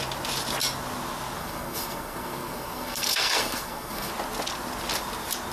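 Paper cover sheet being handled and shifted over a shirt on a heat press platen: light clicks and one brief rustle about three seconds in, over a faint steady hum.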